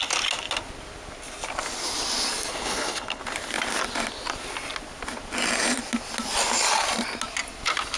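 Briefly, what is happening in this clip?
Hands handling plastic toys and a plastic toy car: scattered clicks, taps and knocks with some rustling.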